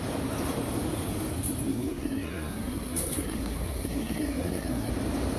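CSX freight train of autorack cars rolling past, a steady rumble of steel wheels on the rails with a few faint clicks.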